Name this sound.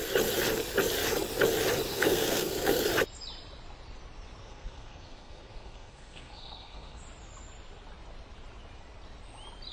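noise, birds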